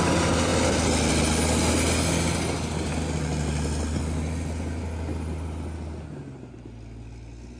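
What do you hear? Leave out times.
Caterpillar D6R XL crawler bulldozer passing close: its diesel engine runs steadily under load while the steel tracks clatter.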